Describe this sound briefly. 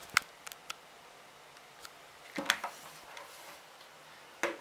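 Hands handling small gadgets and cables on a wooden bench.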